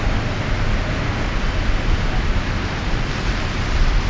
Soundscapes > Urban
Traffic and loud thunderclap in Manila. I made this recording from the side of the Mall of Asia, located in Manila, Philippines. One can hear traffic in a wide wet street, and a loud thunderclap on the left at #0:05. Recorded in August 2025 with a Zoom H5studio (built-in XY microphones). Fade in/out applied in Audacity.